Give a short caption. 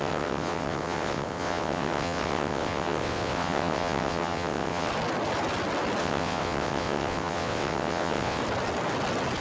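Loud, steady wind rush over the microphone of a phone held out from a moving motorcycle.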